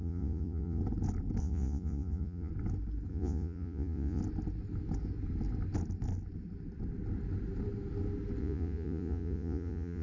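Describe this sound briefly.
Steady low rumble of wind on the microphone and tyre noise from a bicycle riding along, with scattered small clicks and rattles.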